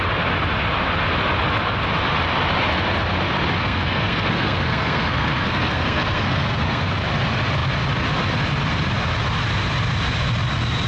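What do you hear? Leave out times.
Jet roar of a B-52H Stratofortress's eight turbofan engines at high power as the bomber rolls down the runway, growing slowly louder as it comes closer.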